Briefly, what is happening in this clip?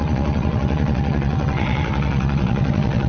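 Steady engine and road noise from a moving vehicle, a continuous low rumble.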